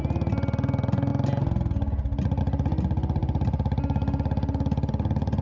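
Royal Enfield Classic single-cylinder motorcycles running as a group rides past, a steady fast train of engine pulses whose pitch shifts a couple of times.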